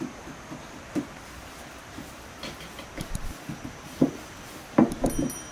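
Scattered soft knocks and pats of dough being worked by hand on a floured wooden board. About four and a half seconds in, a click and a brief high chime sound.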